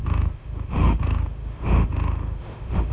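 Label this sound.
cat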